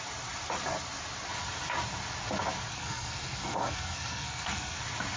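A pan of string-bean adobo simmering with a faint steady sizzle, with six short clicks and knocks at irregular intervals of about a second.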